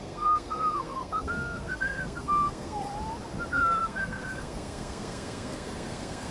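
A person whistling a short tune of a dozen or so notes, stepping up and down, over steady wind noise on the microphone and surf.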